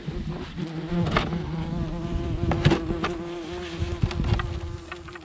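Yellow jackets buzzing in a steady hum around an open beehive, fading near the end, with a few knocks from the wooden hive box being lifted and handled. The wasps are robbing honey from a hive whose honeybee colony has died.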